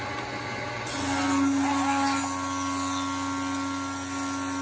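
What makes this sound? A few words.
wood shaper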